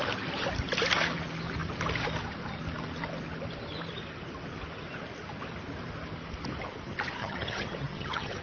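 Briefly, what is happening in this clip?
Shallow river running over stones, with irregular splashing as a person wades through it and dips her hands in the water.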